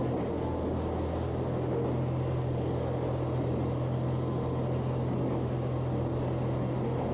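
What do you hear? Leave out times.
Interior running sound of a JR Hokkaido H100 diesel-electric railcar, recorded above its powered bogie: a steady low drone from the diesel engine and drive under a rumble of wheels on rail.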